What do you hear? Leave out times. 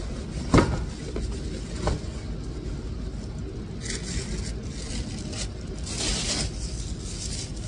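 Cardboard box being cut open and unpacked: scissors cutting the packing tape, cardboard and packing being pulled and rustled, with a few sharp knocks, over a steady low rumble.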